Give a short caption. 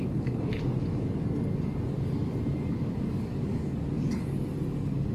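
A steady low rumble throughout.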